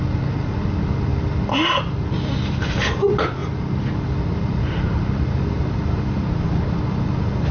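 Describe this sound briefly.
A steady low rumble.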